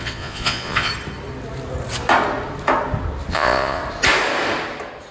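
Panel-beating hammer striking a Hyundai i20's dented steel front fender against a dolly, working out the dent. About seven irregular blows, each with a brief metallic ring, the heaviest ones in the second half.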